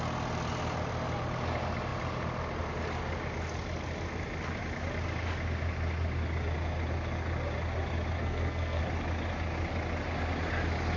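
Heavy diesel machinery running steadily with a constant low hum.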